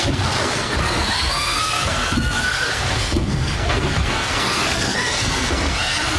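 Several electric RC short-course trucks racing: motor whines rising and falling in pitch as they accelerate and back off, over the rumble of tyres on the track, with occasional knocks from the trucks on the jumps.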